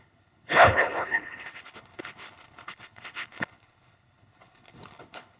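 A dog eating dog food off a paper plate: crunching chews and the crinkle of the paper plate, in sharp irregular clicks. It opens with one loud, brief scrape with a wavering pitch about half a second in.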